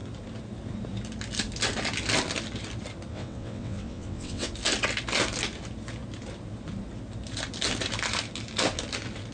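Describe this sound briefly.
Basketball trading cards and their foil pack wrapper being handled by hand.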